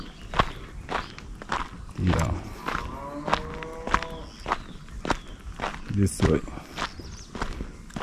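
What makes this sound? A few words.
footsteps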